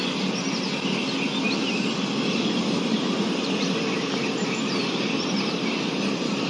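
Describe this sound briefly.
Outdoor background: a steady low hum with faint, scattered bird chirps over it.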